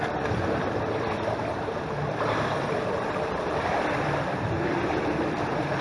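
Pool water churning and lapping close to the microphone, a steady rushing. The splashing of a swimmer's strokes grows louder about two seconds in as he reaches the wall.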